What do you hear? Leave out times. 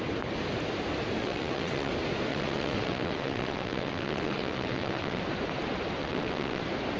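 Steady, even rush of a river running fast over rocks.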